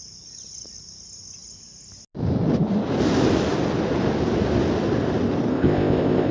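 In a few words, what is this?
wind noise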